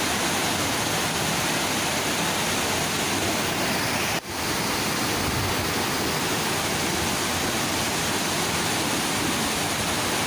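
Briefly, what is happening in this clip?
Steady rush of a fast-flowing river tumbling over rocks.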